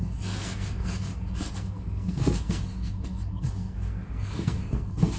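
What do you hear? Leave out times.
Rustling and brushing of an old cloth shirt being pulled and stretched over a cardboard box, with scattered light knocks against the box, over a steady low hum.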